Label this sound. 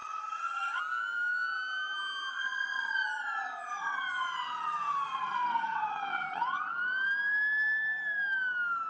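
siren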